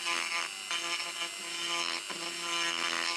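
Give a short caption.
Handheld rotary tool running at a steady pitch, its small burr grinding a hole into a wet 3D printed plastic skull model.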